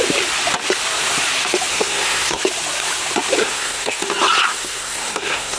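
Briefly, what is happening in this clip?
Chopped bell peppers and onion sizzling in a hot wok, with a metal spatula scraping and clinking against the pan as they are stirred.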